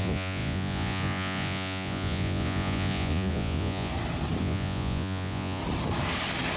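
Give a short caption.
ATR 72-600's twin turboprop engines running steadily on the runway at low power, a continuous low propeller drone.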